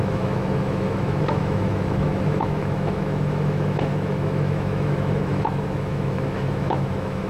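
Tennis ball being hit during a point on a grass court: five sharp, short pocks spread about a second or more apart, as the serve is struck and the rally follows. Under them runs a steady low hum and hiss from the old broadcast tape.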